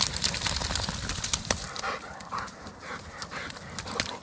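A wet Malinois–German Shepherd cross shaking water out of her coat: a dense, quick flapping rattle in the first second or two. Then scattered clicks and panting as she moves off.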